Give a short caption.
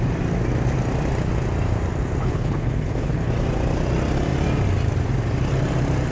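Motorcycle engine running steadily at low speed in slow city traffic, heard from on the bike, with the hum of the surrounding cars' traffic.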